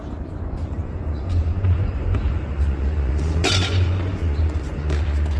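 A ball knocking against a wall and being hit back: a few sharp knocks at uneven intervals, the loudest a little over three seconds in, over a steady low rumble.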